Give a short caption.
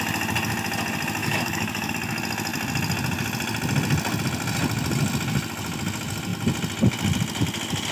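Diesel engine of a small self-propelled wheat reaper running steadily as it cuts the crop.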